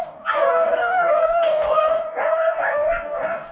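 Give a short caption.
A pack of hunting dogs baying and yelping on a trail through the brush, many overlapping cries in a steady run.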